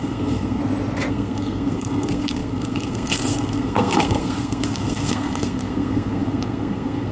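Plastic-wrapped mailing parcels being handled and shifted: crinkling and rustling with scattered clicks between about two and six seconds in, the sharpest about four seconds in, over a steady low hum.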